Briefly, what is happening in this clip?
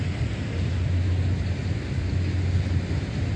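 Tower swing ride running.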